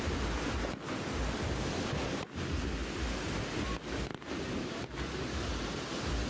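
Wind buffeting the microphone: a loud, steady rush with heavy low rumbling, cutting out for an instant about five times.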